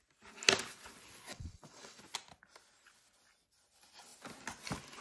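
Shoe box and packaging being handled: a sharp knock about two-thirds of a second in, then irregular rustling, tapping and small knocks, busier again near the end.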